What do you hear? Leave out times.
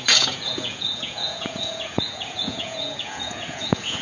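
Irregular sharp slaps and knocks.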